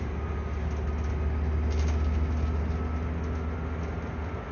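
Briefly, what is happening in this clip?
Scania Citywide CNG city bus heard from inside the cabin while driving: a steady rumble of engine and road noise with faint, slowly wavering whines and light rattles.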